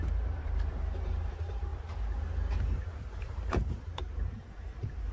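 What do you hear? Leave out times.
Sharp plastic clicks of buttons, switches and a flip cover being pressed in an SUV's cargo-area trim.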